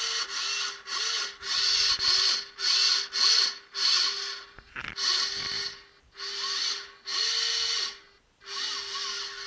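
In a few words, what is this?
sail winch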